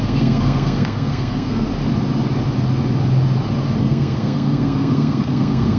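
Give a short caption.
A steady low motor rumble, with its strongest part a low hum that holds throughout.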